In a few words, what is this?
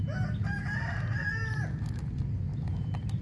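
rooster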